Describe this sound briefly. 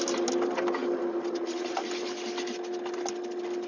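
Damp scrubbing sponge rubbing and dabbing over fresh patching plaster on a ceiling, giving faint irregular scratchy clicks and scrapes over a steady low hum.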